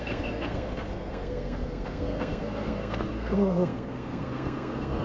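Engine of a flatbed truck carrying a tractor, passing close by through an intersection: a steady low rumble, with wind on the microphone.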